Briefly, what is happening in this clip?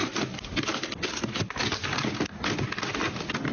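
Plastic food containers being handled and set into a freezer drawer.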